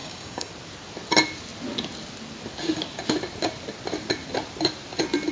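Clicks and small knocks of a Sea to Summit 360° insulated bottle's plastic screw lid being turned and taken off by hand, with a light crinkle of plastic packaging. One sharp click about a second in, then a quick run of clicks over the last three seconds.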